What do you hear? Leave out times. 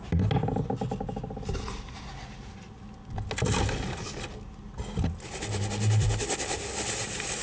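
Powdered iron oxide pigment and chalk being handled for ASMR.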